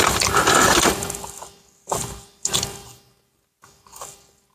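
Close-miked eating noises: rustling, crackling handling and mouth sounds as a French fry is taken and eaten, dying away after about a second and a half, then two short soft sounds.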